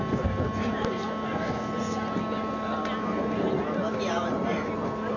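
BART train car in motion, heard from inside the car: a steady rumble with a set of fixed whining tones from the propulsion, and a few brief high squeaks or clicks.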